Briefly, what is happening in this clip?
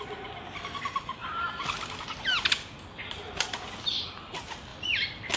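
Birds feeding at a seed tray: scattered short chirps and whistles, some gliding up in pitch, mixed with quick wing flaps and sharp clicks.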